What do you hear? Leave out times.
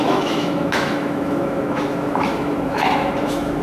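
Slime being stirred and kneaded by hand in a plastic bowl: scattered small clicks and soft handling noises over a steady room hum.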